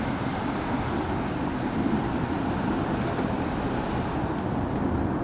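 Steady outdoor traffic noise with wind, at an even level, with a few faint high rising chirps near the end.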